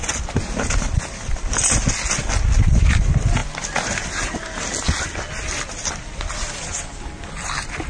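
A heavy draft mare moving and cropping grass close by: scattered soft clicks and thuds from her hooves and mouth, with a low rumble about three seconds in.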